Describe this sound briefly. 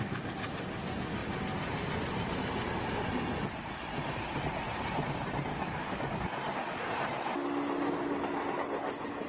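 Passenger trains passing at high speed, with a loud rush and clatter of wheels and coaches.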